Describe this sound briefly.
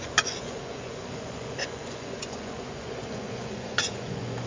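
Metal cutlery clicking against a ceramic dinner plate now and then while eating, over a steady low hum.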